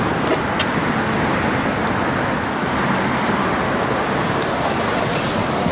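Steady outdoor traffic noise, with one sharp click about half a second in and a couple of smaller clicks near the end.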